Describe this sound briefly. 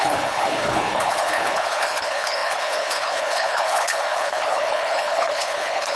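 Light clicks and taps of a hand tool and plastic clips on a Vespa scooter's headset, scattered over a steady hiss.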